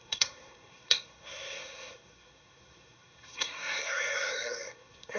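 A faint, wavering, meow-like cry about three and a half seconds in, with a shorter rough cry near the end. A few sharp taps come earlier.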